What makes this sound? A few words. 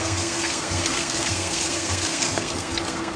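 tap water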